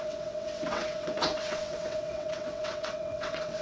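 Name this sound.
tone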